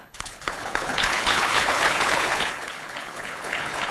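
Audience applauding: a few scattered claps at first, swelling into full applause within about a second and a half, then easing slightly.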